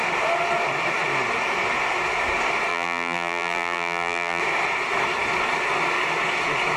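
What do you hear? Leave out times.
Steady audience applause for the dancers' curtain-call bows.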